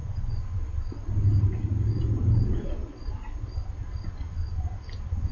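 A cricket chirping steadily, about two high chirps a second, over a low rumble that swells a second and a half to under two and a half seconds in.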